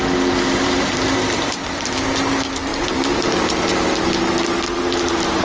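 A Dodge Caravan minivan's engine pulling away, its pitch stepping up as the van accelerates. From about one and a half seconds in, a rapid string of sharp clicks and scrapes runs over it.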